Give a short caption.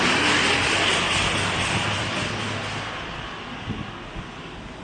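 A motor vehicle passing close by in a narrow street.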